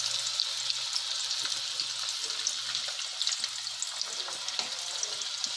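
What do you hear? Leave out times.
Oat-coated chicken pieces frying in hot sunflower oil in a steel pot.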